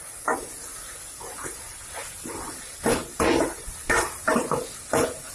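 Steel ladle knocking and scraping against a stainless steel kadhai while stirring sautéed onions and tomatoes. There is a single clink about half a second in, then a run of quick clanks in the second half.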